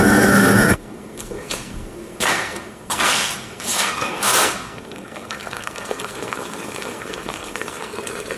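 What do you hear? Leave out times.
Gas burner under a pot of water boiling a deer skull.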